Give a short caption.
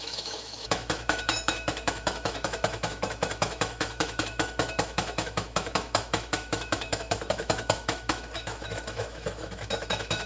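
Wire balloon whisk beating instant coffee, sugar and hot water by hand in a glass bowl, the wires clicking and rattling against the glass in rapid strokes as the dalgona coffee mixture is whipped.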